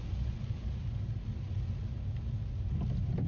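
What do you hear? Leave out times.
Rain falling on a car's roof and windscreen, heard from inside the cabin, over a steady low rumble of the car moving on the wet road, with scattered small ticks of drops striking.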